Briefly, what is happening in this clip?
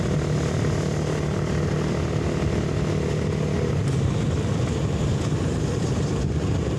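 Motorcycle engine running steadily at cruising speed, heard from the seat while riding.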